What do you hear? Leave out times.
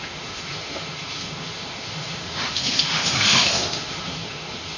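Kitchen tap running steadily into the sink, with louder splashing surges several times as a cleaning cloth is rinsed under the stream.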